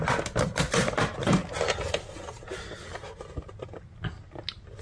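Plastic clicking and rattling of AA batteries being fitted into an RC transmitter's battery compartment: a quick run of sharp clicks in the first second and a half, then a few faint ones.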